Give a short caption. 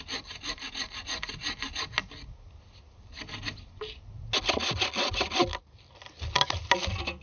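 Folding hand saw cutting through a dead log in bouts of rapid back-and-forth strokes.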